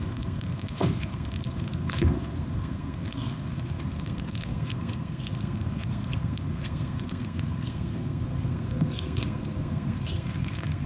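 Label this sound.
slime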